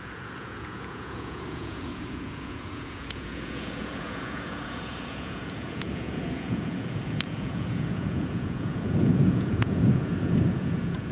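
Thunder rumbling, building slowly and peaking loudest about nine and a half seconds in, with a few faint sharp clicks over it.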